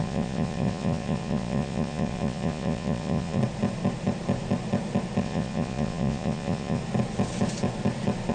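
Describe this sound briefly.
PSB7 ghost box sweeping rapidly through AM radio stations, amplified through a karaoke machine's speaker.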